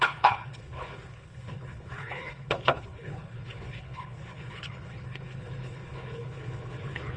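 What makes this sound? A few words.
vehicle engine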